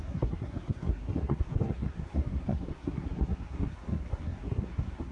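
Mondial Super Power 40 electric fan running, with a faint steady hum. Its airflow buffets the microphone in an uneven, gusty low rumble.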